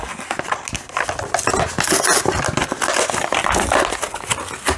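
Plastic blister packaging crinkling and crackling in a run of irregular clicks as a Matchbox diecast fire truck is handled and taken out of its carded pack.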